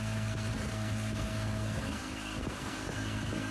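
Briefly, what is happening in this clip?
Boat engine running steadily, with a low hum over the rush of water and wind flapping on the microphone.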